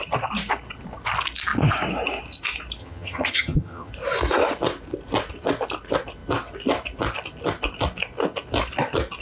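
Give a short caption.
Spicy instant ramen noodles slurped in a series of long, loud sucks.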